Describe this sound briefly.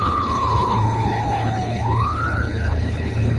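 Emergency vehicle siren wailing.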